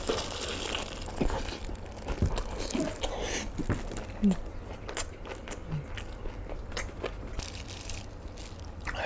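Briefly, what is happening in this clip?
Close-miked chewing and biting of crunchy fresh napa cabbage kimchi and rice, with repeated sharp crunches and mouth clicks.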